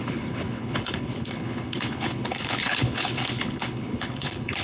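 Foil wrapper of a 2020 Prizm hobby card pack crinkling and crackling as it is torn open by hand. The crackle starts about two seconds in and gets denser toward the end.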